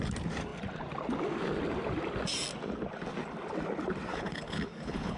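Shallow creek water sloshing and lapping around a wading angler, with small clicks and one short, sharp hiss about two and a half seconds in.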